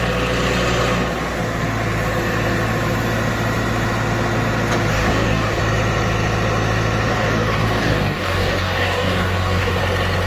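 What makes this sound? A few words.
telehandler engine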